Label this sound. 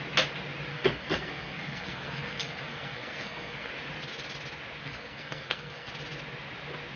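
room tone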